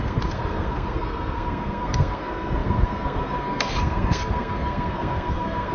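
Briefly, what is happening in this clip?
Steady low rumbling background noise with a thin steady whine running through it, and a few short sharp clinks of stainless-steel plates and a serving spoon as biryani is served.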